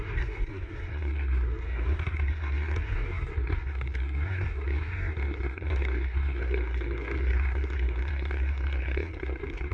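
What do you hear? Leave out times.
Enduro motorcycle being ridden over rough dirt track: the engine runs continuously, its note rising and falling with the throttle, over a heavy low rumble.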